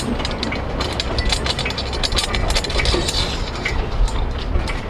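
Quick, irregular clicking and rattling of hardware handled at the end of an aluminium traveler track with bolts set in it, densest in the middle, over a low steady rumble.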